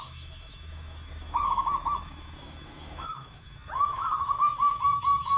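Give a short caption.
Zebra dove (perkutut) cooing, a big-voiced local bird.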